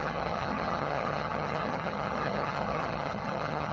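A thick stream of water from a water truck's hose pouring steadily into a pool and splashing hard on the water surface.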